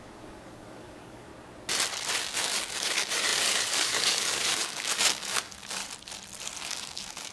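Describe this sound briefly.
Disposable plastic gloves crinkling, with crumbs rustling, as a croffle is pressed and rolled in a plate of crumbs.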